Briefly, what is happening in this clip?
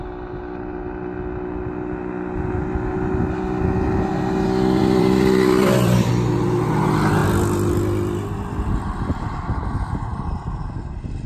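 Two ATV engines, a 200 cc KXD and a 125 cc quad, rev hard from a standing start in an acceleration race. The pitch climbs steeply, holds high as they pull away.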